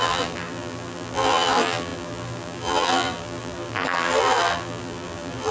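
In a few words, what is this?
paint scraping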